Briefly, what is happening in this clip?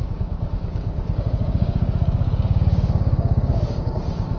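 TVS Apache RTR 200's single-cylinder engine running as the motorcycle is ridden, its deep note rising and falling several times.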